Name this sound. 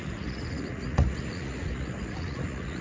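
outdoor ambience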